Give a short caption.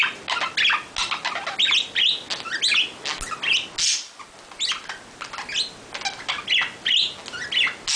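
Pet budgerigars warbling and chattering.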